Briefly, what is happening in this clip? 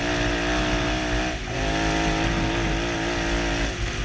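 Suzuki SV1000 V-twin motorcycle engine powering an off-road buggy, revving hard and climbing in pitch through gear after gear.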